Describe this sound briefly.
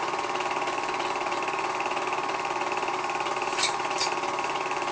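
Home-movie film projector running: a steady mechanical whir and hum.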